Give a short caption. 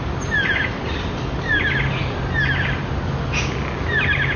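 Rufous-tailed jacamar calling.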